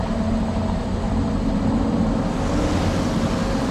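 A steady, deep rumbling drone with a rushing hiss that swells louder in the second half.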